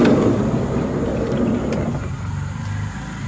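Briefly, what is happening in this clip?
Clunks and rumbling from a Nissan Caravan E25 van's body being handled.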